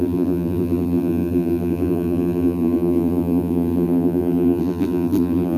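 Gas-fired melting foundry's two burners running steadily, a loud low rush of flame, while brass and aluminium melt together in the crucible.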